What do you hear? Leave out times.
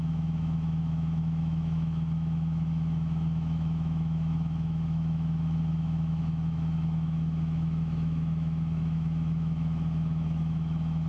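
Van's RV-8 light aircraft's piston engine and propeller droning steadily in flight, heard inside the cockpit as a loud, unchanging low hum.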